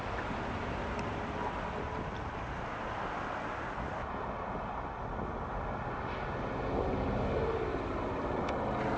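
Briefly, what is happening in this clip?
Steady low rumble of road traffic.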